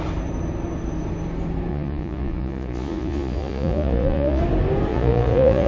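Scania K230UB bus engine and drivetrain heard from inside the passenger cabin: a steady low rumble, then from about four seconds in a whine that climbs in pitch several times over as the bus accelerates and gets louder.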